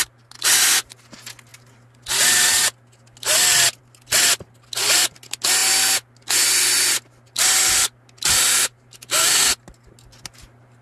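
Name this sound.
electric motor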